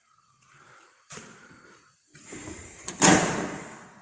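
The hinged metal door of a residential breaker panel being swung shut and latched: a light click about a second in, then a loud, sharp clack about three seconds in as the door closes.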